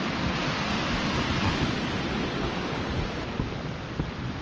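Steady rush of flowing creek water, easing slightly over the last second or two, with a few light knocks near the end.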